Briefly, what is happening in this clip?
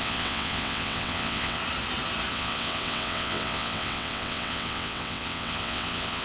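Sawmill saw running steadily through coconut wood.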